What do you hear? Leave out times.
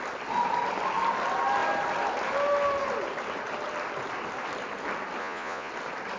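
Added audience-applause track: a crowd clapping steadily.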